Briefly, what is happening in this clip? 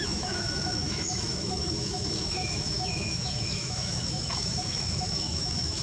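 A steady, high-pitched insect drone with scattered bird chirps.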